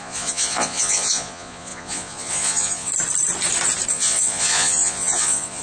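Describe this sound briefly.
A spoon stirring and clinking against a steel pan of simmering coconut water while the agar-agar dissolves: irregular light clinks and scrapes over a high hiss.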